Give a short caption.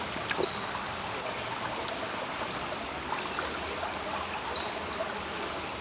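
Woodland birds singing in short bursts of quick, high notes several times, over a steady quiet background hiss.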